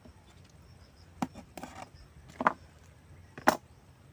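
Shellfish shell being cracked and broken apart by hand or teeth while eating: a few sharp cracks and a short crunch, about a second apart.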